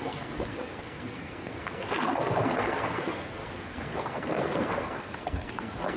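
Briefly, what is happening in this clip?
Kayak paddle strokes: about six splashing swishes of water off the paddle blade at uneven intervals, over a steady background hiss.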